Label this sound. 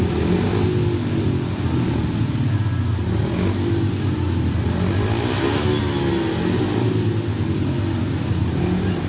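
motorcycle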